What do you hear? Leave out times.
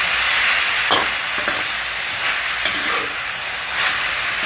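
Pork sizzling in a hot metal wok as it is stir-fried with palm sugar, a metal spatula scraping and clicking against the pan now and then.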